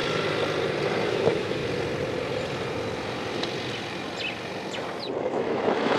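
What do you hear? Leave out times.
Mercedes-Benz X-Class pickup driving off-road up a rocky slope.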